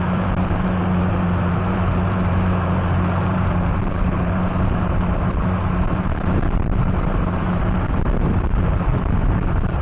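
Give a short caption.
John Deere 7710's 8.1-litre six-cylinder diesel engine running under heavy load, pulling a deep single-furrow plough through the soil.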